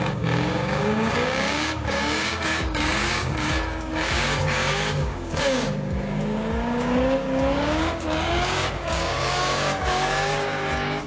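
HSV Senator Signature's 6.2-litre LS3 V8 revving hard through a burnout, its pitch climbing, dipping and climbing again over the hiss of spinning rear tyres. The sound drops away near the end.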